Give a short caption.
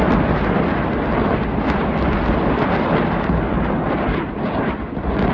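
Distant rocket artillery salvo firing.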